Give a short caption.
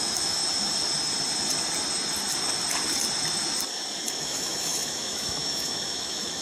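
Shallow river water running over flat rocks.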